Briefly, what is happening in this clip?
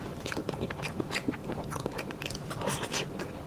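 A person eating soft cream cake close to the microphone: chewing and wet mouth smacks and clicks, irregular and scattered.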